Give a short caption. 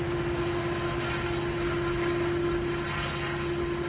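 Diesel locomotives of a freight train running under power.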